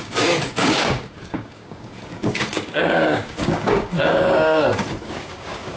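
Tall cardboard box being torn open by hand: sharp rips of packing tape and cardboard in the first second or so, then longer drawn-out sounds about three and four to five seconds in.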